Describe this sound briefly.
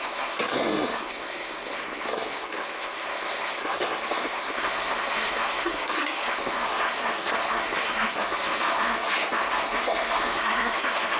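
Puppies playing.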